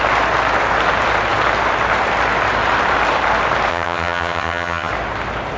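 Crowd applause, a dense even clatter of clapping that slowly fades away.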